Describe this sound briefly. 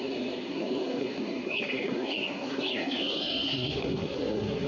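Songbirds chirping and trilling in short phrases over a steady low hum, with occasional low rumbles.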